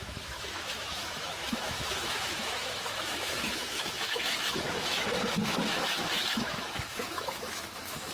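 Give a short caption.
Water lapping and splashing, in two surges of splashes.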